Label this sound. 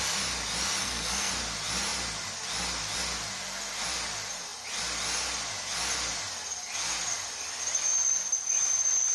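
electric drill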